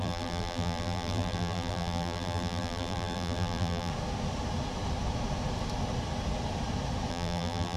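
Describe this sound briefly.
Steady hum of running workshop machinery, with a few sharp metallic clicks from metal moulds and plates being handled.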